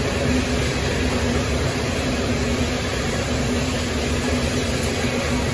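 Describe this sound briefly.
Loaded coal train rolling past, a steady low rolling noise of its freight car wheels on the rails.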